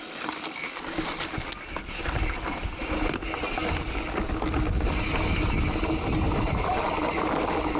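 Bicycle being ridden over rough ground: scattered clicks and rattles over a noisy haze, with a low rumble that grows louder about two seconds in.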